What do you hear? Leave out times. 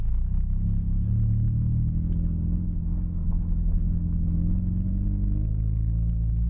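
1992 Honda Prelude's H23A1 four-cylinder engine idling.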